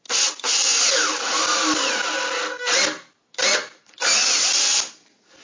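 Power drill with a Forstner-style bit boring into the edge of a wooden door for the latch, run in bursts: a brief one, a long run of about two seconds, two short pulses, then about a second more.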